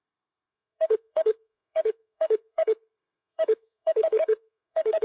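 Conference-call bridge tones: short two-note beeps, a higher note dropping to a lower one, first one at a time every half second or so, then in quick runs of several near the end. Such falling tones are typical of callers hanging up and leaving the call.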